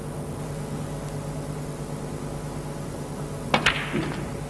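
Snooker balls clicking: a sharp click of cue on cue ball and ball on ball about four seconds in, then a lighter click just under a second later, as a red is potted. Before that there is only a quiet, steady arena hum.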